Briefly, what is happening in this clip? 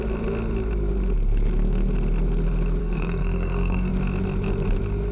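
Motorcycle engine heard from the rider's seat, running at steady revs with wind rumble on the microphone.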